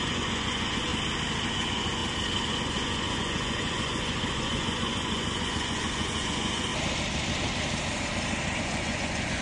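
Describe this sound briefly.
Engine of a portable horizontal bandsaw mill running steadily.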